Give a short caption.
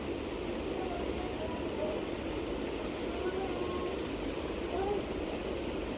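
Steady background hiss with faint distant voices, and a soft rustle of cotton fabric as a khadi cotton sari is unfolded and held up.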